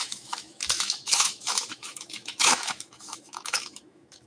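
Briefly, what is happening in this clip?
Wrapper of a baseball card pack being torn open and crinkled.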